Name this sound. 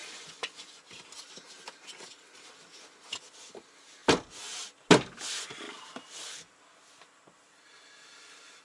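plastic shelf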